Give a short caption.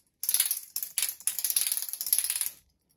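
Clappurr cat wand toy being shaken.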